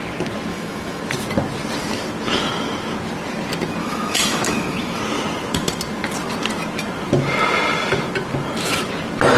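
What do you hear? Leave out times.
Machete blade cutting and shaving notches into a peeled wooden stick braced on a post.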